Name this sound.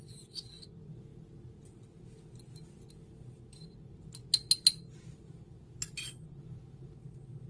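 spoon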